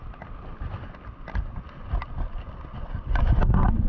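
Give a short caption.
A baitcasting reel being cranked while a bass is fought in: many irregular clicks over a faint steady whine.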